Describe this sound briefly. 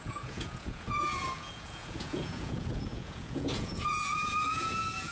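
A vehicle horn sounding several short toots.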